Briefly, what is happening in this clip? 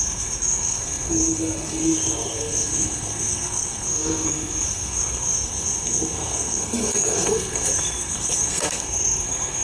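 Clear plastic product box being handled and opened.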